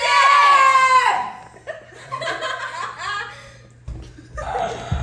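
A young woman's loud, high, drawn-out vocal for about a second and a half, then quieter laughter and chuckling from a small group.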